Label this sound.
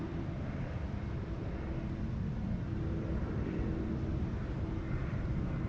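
car tyres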